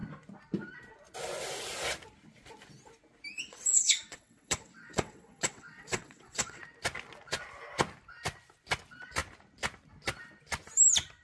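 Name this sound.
monkey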